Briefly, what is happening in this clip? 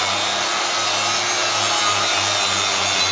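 Angle grinder with a thin cutting disc starting up and cutting into a stainless steel tube as a welding positioner slowly turns it: a steady, harsh grinding hiss, with the motor's pitch sagging and recovering as the disc bites.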